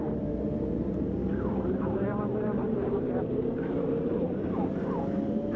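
Motorcycle engine running steadily at low speed in slow traffic, its pitch creeping slowly upward.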